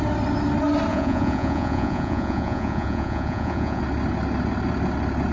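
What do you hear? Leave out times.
Fire engine passing and pulling away with its horn sounding.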